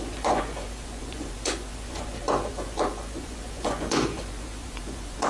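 Small screwdriver turning a wire terminal screw on a push-button contact block: a handful of faint, irregular clicks and ticks, the sharpest about three and a half seconds in.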